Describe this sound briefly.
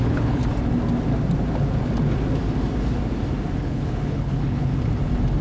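Steady low drone of a car's engine and tyres heard from inside the cabin while driving on a snowy road.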